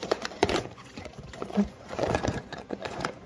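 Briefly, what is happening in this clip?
A cardboard box being opened and a pair of flat bicycle pedals lifted out: cardboard flaps rustling and scraping.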